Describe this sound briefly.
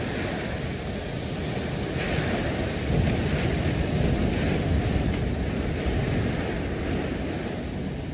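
Hurricane wind and driving rain lashing palm trees, with heavy wind buffeting on the microphone that swells in gusts.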